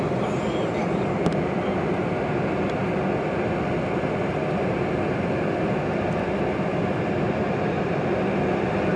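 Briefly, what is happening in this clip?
Steady cabin noise of a Boeing 747-400 taxiing: its jet engines running at low taxi power and the airliner rolling along the taxiway, heard from inside the passenger cabin.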